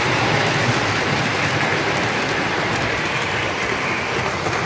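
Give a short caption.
Model steam locomotive and freight cars running on the track, a steady clatter of wheels over the rails.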